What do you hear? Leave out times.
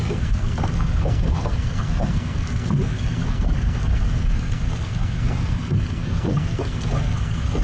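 Small fishing boat underway at low speed: its motor runs with a steady low hum while small waves slap against the hull.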